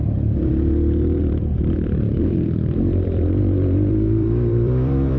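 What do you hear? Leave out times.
Off-road motorcycle engine running under way, its pitch climbing as it accelerates and dropping back at each gear change or throttle lift, with a few knocks and rattles along the way.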